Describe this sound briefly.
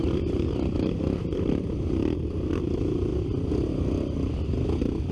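Honda Tornado trail motorcycle's single-cylinder four-stroke engine running under load on a rough dirt trail, with frequent clattering knocks from the bike over the ground.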